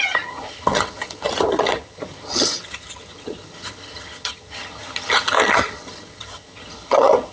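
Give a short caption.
House cats meowing in a string of short separate calls.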